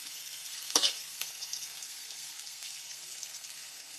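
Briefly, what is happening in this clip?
Chopped garlic and onion sizzling in oil in a wok as they are sautéed, with a spatula scraping and tapping against the pan now and then.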